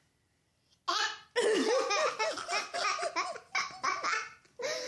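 A toddler laughing hard in a long run of quick, high-pitched bursts, beginning about a second in after a short quiet.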